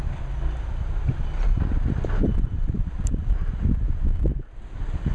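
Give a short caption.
Wind buffeting a handheld microphone: a steady low rumble.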